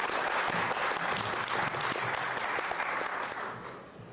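Audience applauding, the applause thinning to scattered claps and dying away near the end.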